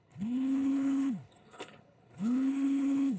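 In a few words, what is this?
alarm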